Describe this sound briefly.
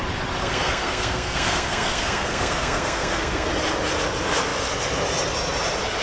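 Jet airliners on final approach to land, their engines giving a steady rumble.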